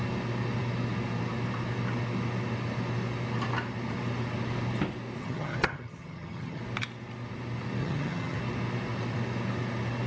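Electric fan running with a steady hum. Four short clicks and knocks of kitchen items being handled come between about three and a half and six and a half seconds in, the sharpest about five and a half seconds in.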